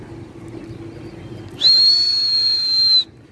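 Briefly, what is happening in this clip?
Two loud, high whistles from the pigeon keeper.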